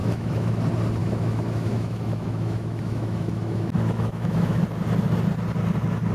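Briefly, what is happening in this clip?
Nissan CA20E four-cylinder engine droning steadily at highway cruise, heard inside the 200SX's cabin, with road and wind noise.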